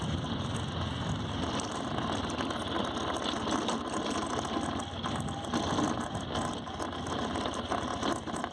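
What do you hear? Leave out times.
Honda Livo 110 cc single-cylinder motorcycle ridden slowly down a rough dirt track: a continuous mechanical clatter of rapid ticks and rattles from the bike over the bumps, with the engine running low underneath.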